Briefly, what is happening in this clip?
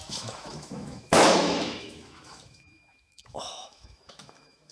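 Footsteps and kit rustling as an airsoft player moves fast through indoor corridors, with scattered clicks and knocks.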